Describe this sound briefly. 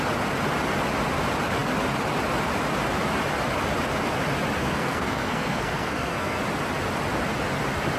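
Heavy rain falling on a metal barn roof.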